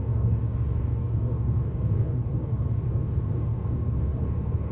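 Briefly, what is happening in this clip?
Cummins ISL9 six-cylinder diesel engine of a 2009 NABI 40-SFW transit bus running steadily. It makes a constant low rumble with a steady high tone over it, and there are no rev changes or gear shifts.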